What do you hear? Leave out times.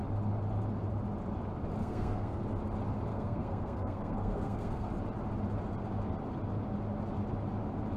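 Vehicle interior noise while cruising on the highway: a steady low engine drone under constant road and tyre noise, heard from inside the cab.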